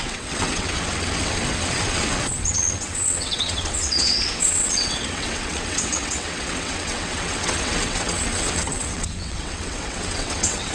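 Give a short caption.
Steady heavy rain falling.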